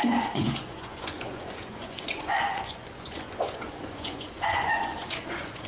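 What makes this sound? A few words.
dog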